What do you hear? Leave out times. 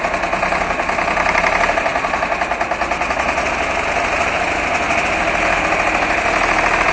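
A-01 six-cylinder tractor diesel running just after a hard start, its pitch wavering unevenly.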